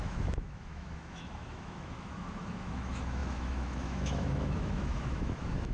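City street traffic: car engines running and vehicles driving across the intersection, loudest as one passes near the end. Wind buffets the microphone for the first half second.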